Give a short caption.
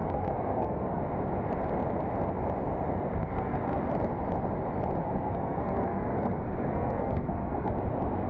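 United US 125 motorcycle's single-cylinder four-stroke engine running steadily at road speed under a loud, even rush of riding noise.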